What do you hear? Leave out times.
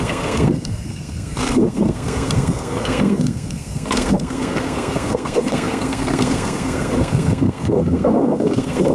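Mountain bike riding down a dirt jump trail: tyre and bike rattle noise with wind buffeting the microphone, rising and falling unevenly.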